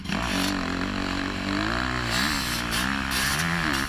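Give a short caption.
Motocross bike engine being ridden hard, revving up and down repeatedly as the rider works the throttle and gears.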